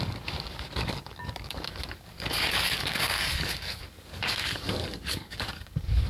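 Paper towels and wrapping crinkling and rustling in the hands as chopped vegetables are tipped out of them into a bowl, with scattered light taps. The crinkling is loudest for about a second, a little past two seconds in.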